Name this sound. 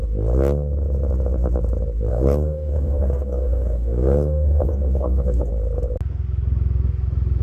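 car exhaust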